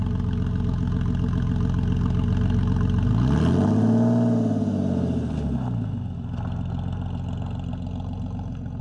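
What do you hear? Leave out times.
1999 Porsche 911 Carrera (996) 3.4-litre flat-six running with its mufflers bypassed (straight-piped), very loud.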